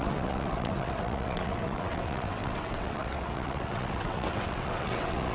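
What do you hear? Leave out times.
A few footsteps crunching on gravel over a steady low vehicle rumble.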